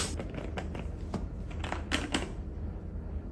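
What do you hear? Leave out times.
Hard plastic bottles and caps handled on a tabletop: sharp clicks and taps.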